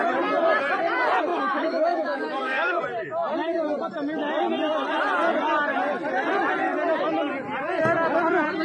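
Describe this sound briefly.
Several people talking over one another at once: continuous overlapping chatter with no clear single voice.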